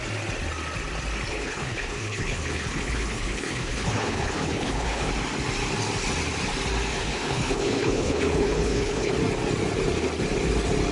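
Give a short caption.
A motor vehicle's engine running as it travels along a wet road, over a steady hiss of wet tyres and rain.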